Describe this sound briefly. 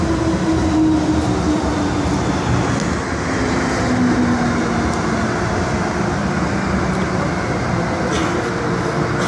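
Interior running noise of an MTR M-Train metro car: a steady rumble and wheel noise with occasional faint clicks.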